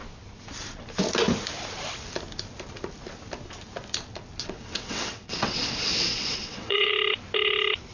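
A loud rustle of handling about a second in and scattered small clicks, then near the end a telephone ringing tone: two short rings close together, the double ring of a call waiting to be answered.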